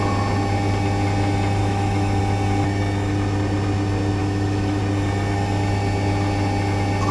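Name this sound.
lathe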